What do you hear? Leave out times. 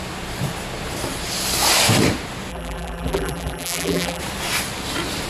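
Cardboard shipping boxes being handled and shifted on a concrete floor, in several short rustling scrapes.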